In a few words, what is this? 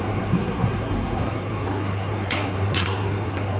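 crayons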